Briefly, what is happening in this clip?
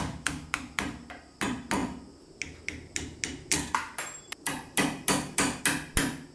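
A long series of sharp metallic clicks with a short ring, from the rusty mechanism of an antique Fermat circular tile cutter worked by hand at its crank and spring-loaded shaft.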